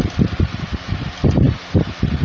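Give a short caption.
Air from a running ceiling fan buffeting the phone's microphone.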